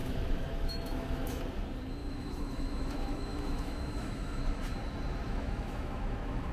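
Steady low rumble and hum inside a passenger ferry, from the ship's engines and ventilation.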